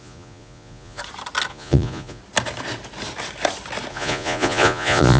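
Cardboard packaging handled and opened by hand: after a moment of quiet, scraping and rustling of card with several sharp knocks, the loudest near the end.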